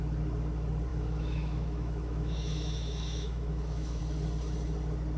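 A steady low rumble that does not change, with brief faint high-pitched sounds three times: at the start, around the middle and near the end.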